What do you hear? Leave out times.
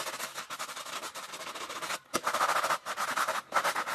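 Stiff scrub brush scrubbing a soapy knit fabric sneaker, bristles rasping in rapid back-and-forth strokes.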